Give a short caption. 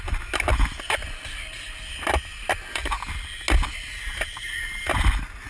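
Skateboard on concrete: wheels rolling with a low rumble, broken by a series of sharp knocks as the deck and wheels hit the ground during freestyle tricks.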